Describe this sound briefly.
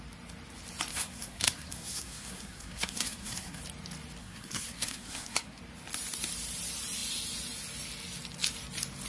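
Plastic shrink wrap being torn and peeled off a cardboard album box.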